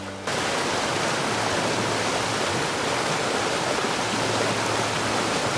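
Water rushing through the opened sluices at the foot of a wooden lock gate, starting abruptly about half a second in and then running steadily: the lock chamber being drained.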